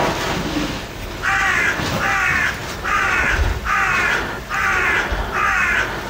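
A crow cawing six times in an even series, a little faster than one call a second. A short loud rasp of a handsaw cutting plastic board comes just before the calls, at the very start.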